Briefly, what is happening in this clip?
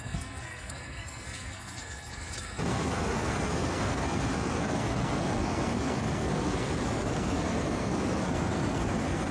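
Rushing floodwater.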